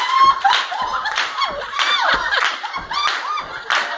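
A group clapping hands together in time, about one and a half claps a second, with high voices calling and singing over the beat.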